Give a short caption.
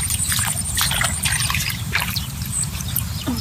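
Light splashing and dripping as hands grope in shallow muddy ditch water.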